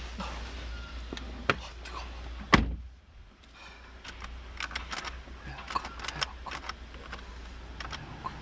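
A car door is shut about two and a half seconds in with one loud thud, and the outside rumble drops away at once. It is followed by a run of small clicks and knocks from handling things inside the closed cabin.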